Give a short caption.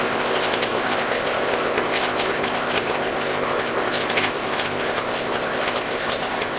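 Skid steer engine running with the Danuser MegaMixer's hydraulic steel auger turning through wet concrete in the bucket: a loud, steady mechanical din.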